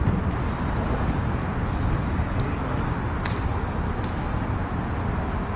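Steady low rumble of road traffic on the overpass overhead, with a few sharp taps in the middle.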